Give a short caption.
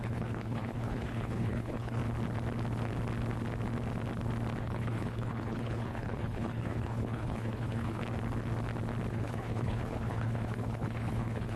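Blade 350 QX quadcopter's four brushless motors and propellers, heard from the GoPro mounted on the aircraft: a steady hum with propeller wash rushing over the microphone.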